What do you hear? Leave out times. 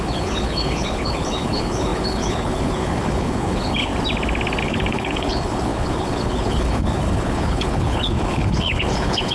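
Birds chirping and singing, many short high calls.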